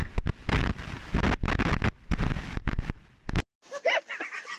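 Irregular, loud bursts of air blasting a clip-on microphone, over a faint river rush. The sound drops out briefly about three and a half seconds in.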